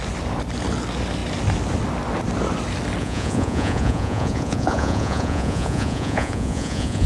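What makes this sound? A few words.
wind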